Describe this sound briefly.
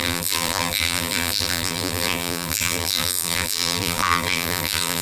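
Cooked snow crab leg shells being cracked and snapped apart by hand: irregular sharp cracks and crackles of shell, with some chewing.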